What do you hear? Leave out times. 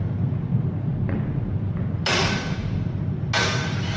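Steel training longswords clashing in sparring.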